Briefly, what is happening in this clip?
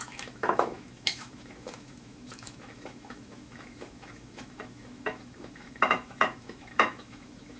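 Close-miked eating: irregular wet chewing clicks and lip smacks.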